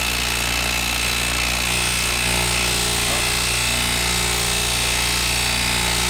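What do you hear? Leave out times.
Makita 12-volt impact driver hammering steadily without a break as it drives a long lag screw into a wooden log through a socket and adapter. This is a long, hard drive under load.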